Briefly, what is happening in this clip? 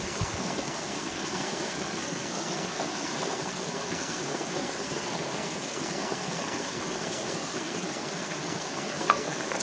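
Shallow rocky stream flowing, a steady rushing and trickling of water over stones, with a few faint clicks.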